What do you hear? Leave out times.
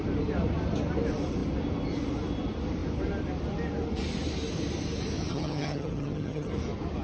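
Western Railway Mumbai local electric multiple-unit train running past along the platform, a steady rumble of wheels and motors as it slows toward a stop.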